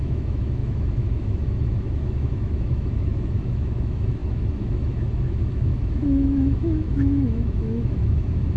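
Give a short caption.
Steady low rumble inside a car waiting at a red light.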